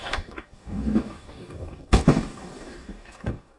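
Plastic spreader hopper and steel frame parts being handled and set down on a cardboard box: scattered knocks and clunks, the loudest one a little over one and a half seconds in, with a couple of lighter clicks near the end.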